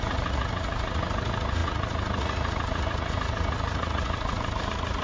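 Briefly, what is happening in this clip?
Tractor engine running steadily, a continuous low hum.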